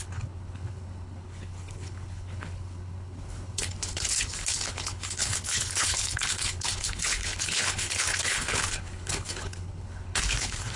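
Crinkling and rustling of a foil trading-card pack wrapper being opened and handled. It starts about three and a half seconds in, goes on for some six seconds, and comes back briefly near the end, over a steady low electrical hum.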